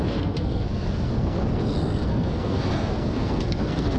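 Steady wind buffeting the microphone over the rush of water and spray along the hulls of a Nacra 20 beach catamaran sailing fast in 20-plus knots of wind.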